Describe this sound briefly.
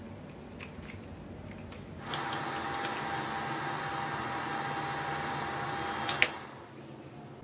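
Scattered sharp clicks and taps as test leads and wire connectors are unplugged and refitted on a relay test board, moving the supply from an LY4N relay coil to an LY2N one.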